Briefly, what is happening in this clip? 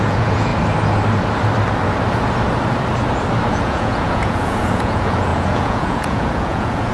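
Steady outdoor town background: a low hum of distant road traffic.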